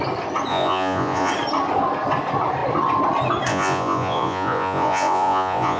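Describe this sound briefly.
Fabric inspection machine running, cloth feeding steadily through its rollers under a measuring wheel, with scattered sharp clicks and brief squeaks now and then.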